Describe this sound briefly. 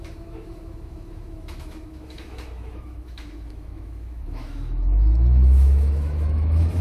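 Van Hool AG280 articulated bus heard from inside its trailer section: the engine runs steadily, with scattered rattles and knocks from the body.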